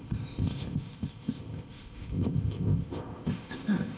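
Flathead screwdriver working the rusted screw out of the cast-iron head of an old bung borer: faint, irregular scrapes and small metallic clicks, with a few louder knocks near the end as the tool shifts on the countertop.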